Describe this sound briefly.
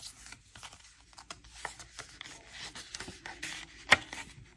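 Paper banknotes and cash envelopes being handled: bills pulled out of envelopes and flipped through for counting. The paper rustles and crinkles irregularly, with a few sharp snaps.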